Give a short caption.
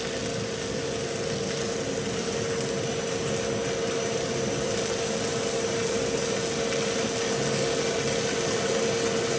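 Electric arc welding crackling and sizzling steadily, over the steady hum of a fume extractor's fan drawing the welding fume up through its arm.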